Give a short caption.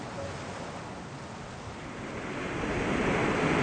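Sea surf.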